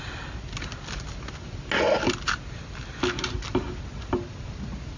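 Scissors cutting glitter ribbon: one louder knock about two seconds in, then a few light snips and clicks.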